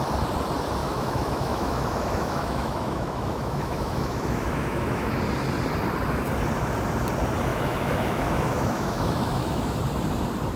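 Wind blowing across a phone's microphone: a steady rush of wind noise with no breaks.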